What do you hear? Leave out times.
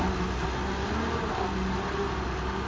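CAT 320D hydraulic excavator's diesel engine running under digging load.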